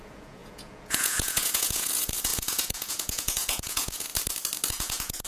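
MIG welding arc from a Bimarc MIG-500 welder popping and crackling in rapid, irregular bursts like machine-gun fire instead of burning smoothly. It starts about a second in and stops just before the end. The arc keeps shooting even with a new 1.2 mm contact tip and nozzle, which the repairer takes to mean that the welder's voltage is not keeping up with the wire feed.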